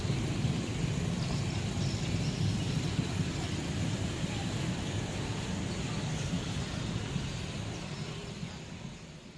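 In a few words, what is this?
street traffic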